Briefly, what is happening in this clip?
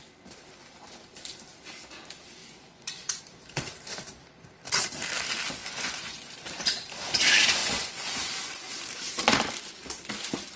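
A cardboard box for a children's folding tub is handled and opened on a tile floor, with scattered knocks and scrapes.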